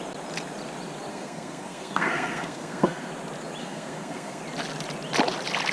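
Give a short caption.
A hooked fish splashing at the water surface near a canoe.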